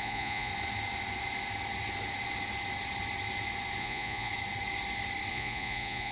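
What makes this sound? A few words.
background noise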